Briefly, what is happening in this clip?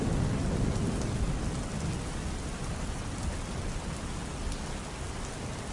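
Heavy rain pouring steadily, with thunder.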